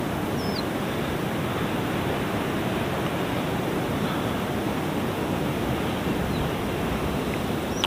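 Steady outdoor ambient noise with a few faint, short bird chirps scattered through it.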